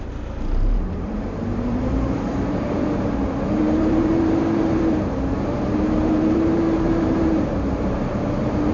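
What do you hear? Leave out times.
Volvo B7TL double-decker bus running, heard from inside, with an even drone for most of the time.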